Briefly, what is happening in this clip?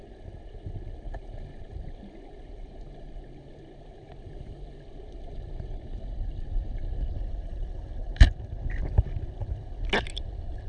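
Steady low rushing and gurgling of river water.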